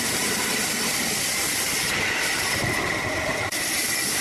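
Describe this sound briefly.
Bandsaw blade cutting through a thick log.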